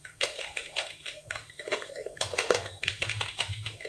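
Keys of a computer keyboard being typed in an uneven run of clicks with short pauses between them, fairly quiet.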